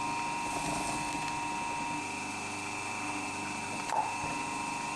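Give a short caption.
Industrial twin-shaft shredder motor running with a steady hum.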